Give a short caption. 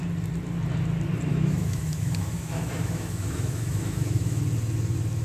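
Batter-coated chicken drumsticks deep-frying in hot oil: a steady sizzle.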